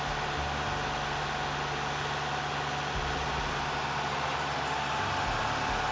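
Compact farm tractor's engine running steadily as the tractor drives slowly forward.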